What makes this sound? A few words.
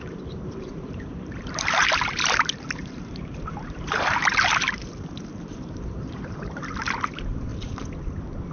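lake waves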